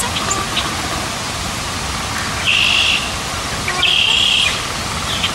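A bird calling twice, two short harsh calls about a second and a half apart, with a few faint chirps, over steady low background noise.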